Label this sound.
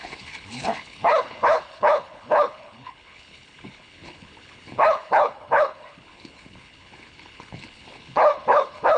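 dog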